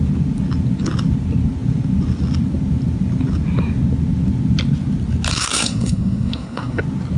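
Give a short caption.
Someone biting and chewing a leaf of grilled romaine lettuce.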